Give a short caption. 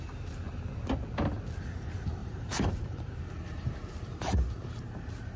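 A boat's hinged fold-out walkthrough cushion being swung out of the gull-wing seat and set into place.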